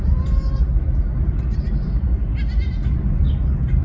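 Goat bleating: a short call about half a second in and a second, higher and wavering call near three seconds in, over a steady low rumble.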